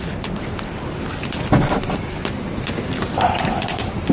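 Scattered sharp clicks and knocks, about nine at irregular intervals, clustering near the end.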